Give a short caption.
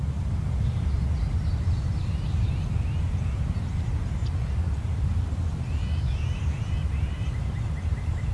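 Small woodland songbirds chirping and trilling on and off, over a steady low rumble.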